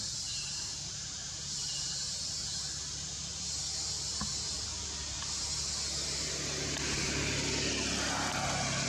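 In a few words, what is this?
car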